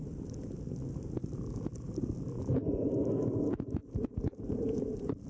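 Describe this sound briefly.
Underwater audio of the sea: a steady low rumble of water moving around the camera.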